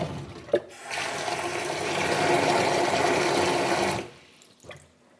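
Kitchen tap running hard into a stainless-steel sink, splashing over a plastic bottle, for about three seconds and then shut off abruptly: filling the sink with cold water for an ice bath. A couple of short knocks come before it as things are moved about in the sink.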